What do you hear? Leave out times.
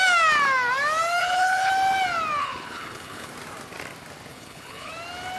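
A siren wailing.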